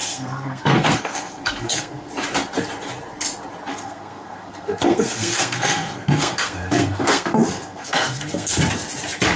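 Irregular knocks, clicks and scrapes of a hand tool worked against a plastered wall at the top of a door frame.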